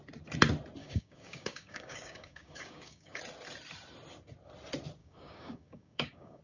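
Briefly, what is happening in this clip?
Irregular clicks, small knocks and rustling from hands working the film path of a Meopta OP 16 16 mm film projector while threading film.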